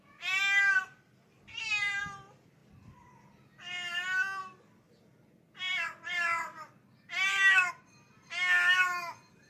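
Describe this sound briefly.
Tomcat meowing over and over, a long run of short calls, often in quick pairs or threes, each bending in pitch.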